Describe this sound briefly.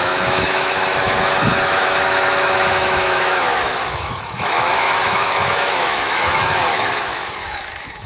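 Makita HR2470T 780-watt SDS-plus rotary hammer drilling with an extra-long masonry bit into old render on a stone wall.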